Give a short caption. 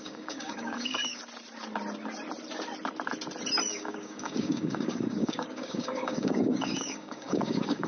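Straw broom sweeping stone stairs: faint, repeated scratchy brushing strokes.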